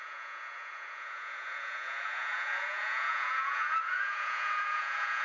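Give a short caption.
Sound decoder of a Fleischmann Taurus model electric locomotive, playing through its small speaker over a constant background hum.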